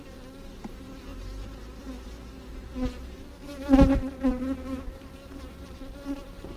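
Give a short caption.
Honey bees buzzing over an opened hive, the colony agitated and growing louder at the disturbance.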